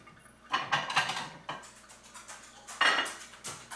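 Dishes clinking and clattering as they are taken out of a kitchen cabinet and handled at the counter: a cluster of clinks about a second in, and the loudest clatter about three seconds in.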